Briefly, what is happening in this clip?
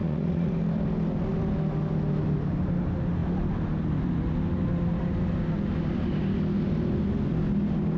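Motorcycle engine running at road speed, heard from the rider's seat with wind rumble on the microphone.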